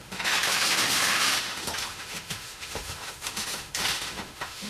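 Paper release liner being peeled off the back of a self-adhesive foil-faced insulation sheet: a loud tearing, crinkling rasp lasting about a second, starting about half a second in, then softer scattered crinkles of the foil and backing paper as the sheet is pressed up onto the ceiling.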